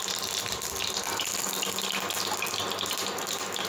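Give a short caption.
Oil heating in an empty nonstick frying pan on an electric hob.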